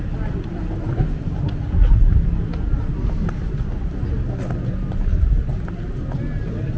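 Outdoor pedestrian street ambience: passers-by's voices in the background, scattered footstep clicks and an uneven low rumble, loudest about two seconds in.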